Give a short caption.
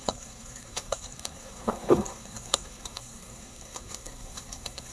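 Ignition coil sparks snapping across an open gap in irregular sharp clicks, as the coil's trigger lead is made and broken to ground by hand to stand in for a distributor igniter.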